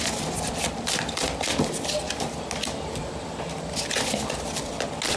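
Tarot deck being shuffled by hand: soft card-on-card rustles and light taps, busiest in the first two seconds and again in the last second and a half, with a quieter lull about three seconds in.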